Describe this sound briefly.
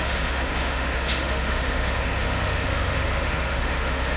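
Class 8 diesel trucks, dump trucks among them, driving close by on a city street, with a steady low engine drone and tyre noise.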